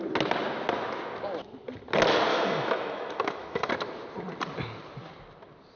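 Bongo board deck and roller clacking on a concrete floor as the rider comes off it: a few sharp clacks, then one loud slap about two seconds in, followed by a rolling rumble that fades over the next few seconds.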